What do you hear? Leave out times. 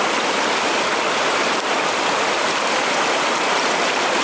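Turbulent forest stream rushing and splashing over rocks right below the microphone, a steady, even rush of water.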